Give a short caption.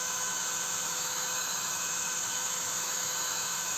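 CNC router spindle motor running at speed while its small engraving bit cuts into a hardwood slab: a loud, steady whine with cutting noise.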